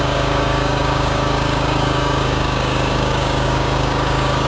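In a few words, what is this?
log splitter engine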